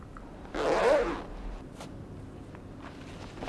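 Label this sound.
zipper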